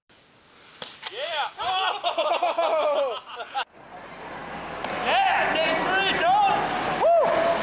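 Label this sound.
laughter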